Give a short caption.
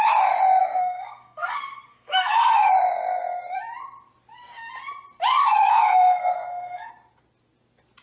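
French bulldog howling.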